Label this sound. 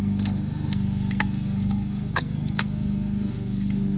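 plastic toy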